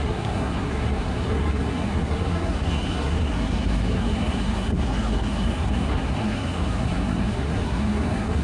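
Steady low machine rumble with a constant hum, and a single sharp knock about four and a half seconds in.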